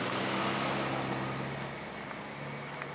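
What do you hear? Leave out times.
Road vehicle sound: a steady engine hum.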